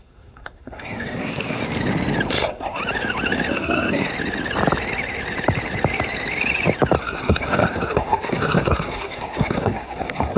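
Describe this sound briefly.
Small electric motor and gearbox of an RC crawler whining, rising and falling in pitch with the throttle, as its tyres churn through snow.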